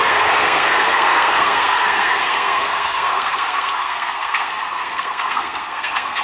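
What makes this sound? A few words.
passenger train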